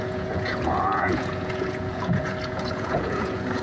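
A boat's motor runs with a steady hum under a constant background rush. There are a couple of light knocks about two and three seconds in, and a brief mumbled voice about a second in.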